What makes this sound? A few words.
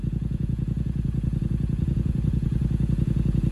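motorcycle engine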